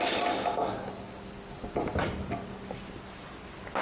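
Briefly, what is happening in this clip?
Metal clinks and knocks as the tailstock and drill chuck of a metal lathe are handled and slid along the bed.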